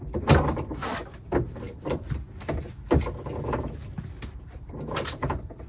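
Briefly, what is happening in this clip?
Pliers clicking and knocking against brass compression fittings while the supply-hose nuts are tightened, with scattered handling knocks and rustles.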